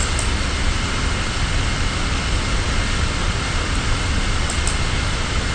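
Steady background hiss with a low rumble underneath, with a few faint clicks.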